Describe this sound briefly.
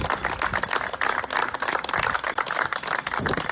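A small group of people applauding: many hand claps overlapping steadily.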